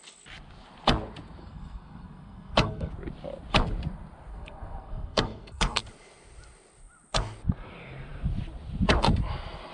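Daylite Monarq Korean traditional bow shot again and again in quick succession: a string of about seven sharp snaps, one every second or two.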